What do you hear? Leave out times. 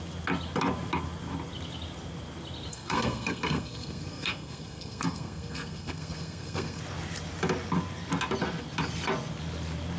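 Scattered metallic clicks and taps of a wrench tightening a threaded fitting into a new radiator, over a faint steady hum.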